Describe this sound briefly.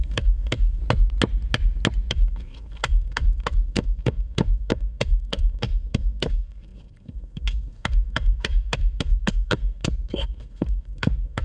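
Hatchet chopping a small piece of wood against a wooden stump chopping block to shape a handle.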